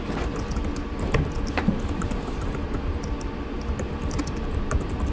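Typing on a computer keyboard: irregular quick key taps over a steady electrical hum.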